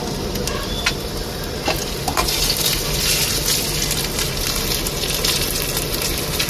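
Diced potatoes, onion and green chillies sizzling in hot oil in a kadhai as they are stirred, a steady crackling hiss with two sharp clicks about a second and two and a half seconds in.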